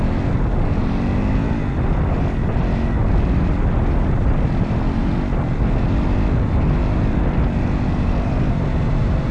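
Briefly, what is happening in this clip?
Dirt bike engine under way, its revs rising and falling several times, over heavy wind noise on the microphone.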